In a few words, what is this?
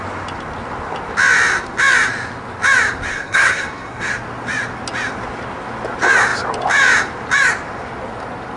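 crow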